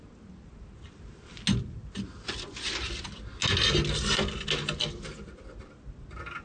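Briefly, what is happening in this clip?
Hand-work noises as a small component is fitted and screwed into a furnace cabinet: tool and metal parts clicking, knocking and scraping.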